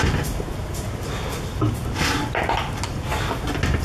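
A few light knocks and clicks as a silicone mold is handled and flexed against a metal baking sheet, the loudest cluster coming in the third second.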